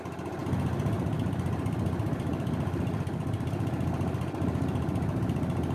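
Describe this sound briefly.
Freshly rebuilt Kohler K301 12 hp single-cylinder cast-iron engine running steadily, with a rapid, even firing beat.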